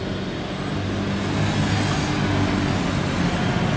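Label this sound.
jet engine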